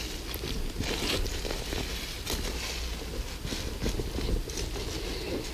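Boots scuffing and tramping loose soil and leaf litter back into a freshly dug hole: faint, uneven scraping, crackling and soft patting.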